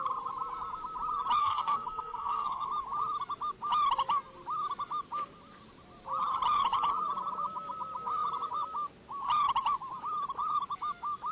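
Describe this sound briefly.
Zebra doves (perkutut) cooing: a loud, continuous chorus of rapid trilling coos.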